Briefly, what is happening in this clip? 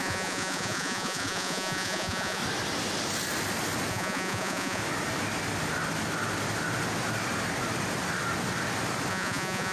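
Open-air ambience: a steady hiss with birds calling in short, repeated calls throughout, crow-like caws among them.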